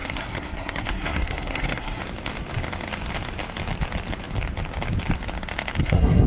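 Firecrackers going off, a dense, continuous crackle of many small pops. Near the end it gives way to a louder rumble of wind on the microphone.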